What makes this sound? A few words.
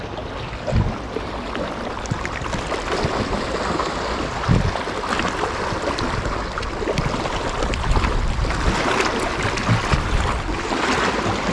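waves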